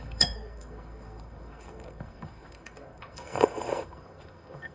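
A single clink of a utensil against a glass bowl about half a second in, then noodles slurped into the mouth for about half a second a little past three seconds in.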